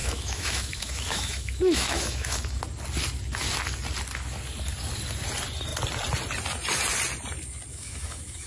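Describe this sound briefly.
Footsteps and the rustle and crackle of someone pushing through dense ferns and undergrowth.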